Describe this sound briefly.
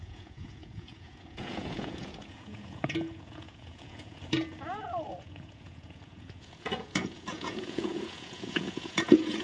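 A spatula scraping and stirring frying onions, green chillies and ginger-garlic paste in a hot kadai.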